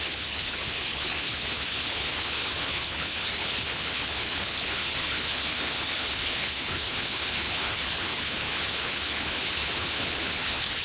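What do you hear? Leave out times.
Steady hiss of rain falling, with a low rumble underneath.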